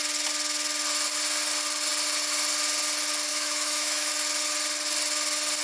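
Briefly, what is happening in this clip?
Metal lathe running, turning aluminium bar stock, with a steady motor and gear whine.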